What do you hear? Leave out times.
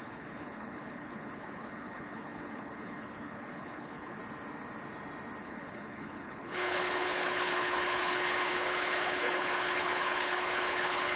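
Steady street background noise.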